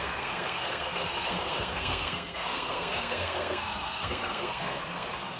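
Garden hose spray nozzle jetting water onto an aluminium boat hull and outboard motor, rinsing the salt off: a steady hiss of spray that briefly dips about two seconds in.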